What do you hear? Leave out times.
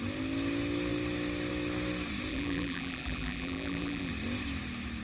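Can-Am quad's engine heard onboard, revving up and dropping back again and again as the rider accelerates and lifts off over rough grass. A steady rushing noise runs underneath.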